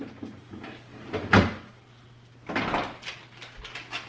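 A refrigerator door shut with a thud about one and a half seconds in, then a second, longer burst of kitchen handling noise about three seconds in.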